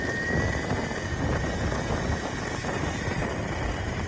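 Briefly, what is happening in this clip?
Wind rushing over the microphone, with a steady rubbing whine from the chain drive of a 72-volt electric bike under throttle.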